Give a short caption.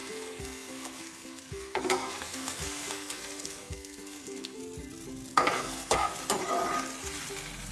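Fried okra sizzling in hot mustard oil in a metal kadhai while a metal spatula scrapes and clicks against the pan, scooping the finished pieces out.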